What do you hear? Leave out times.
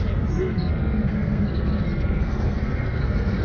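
Distant rumble of the approaching steam-hauled train behind LMS Jubilee locomotive 45596 Bahamas, growing steadily louder.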